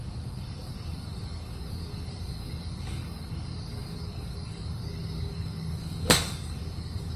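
A golf club strikes a range ball off a hitting mat: one sharp crack about six seconds in, over a steady low hum.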